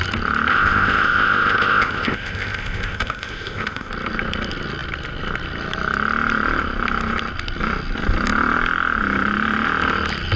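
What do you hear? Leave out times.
Dirt bike engine running under load, revving up and down repeatedly, with frequent short knocks and rattles as the bike rides over rough ground.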